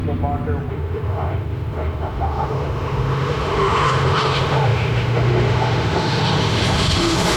Silverstone Circuit, Towcester, UK - british motorcycle grand prix 2021 ... moto grand prix ...
moto grand prix free practice two ... maggotts ... dpa 4060s to Zoom H5 ...
27 August 2021, ~14:00